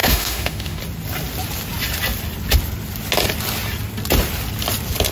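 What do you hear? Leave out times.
Shovel blade being driven into soil and banana roots in several sharp strikes.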